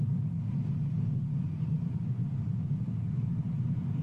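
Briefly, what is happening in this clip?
Wind buffeting the nest camera's microphone: a steady, fluttering low rumble.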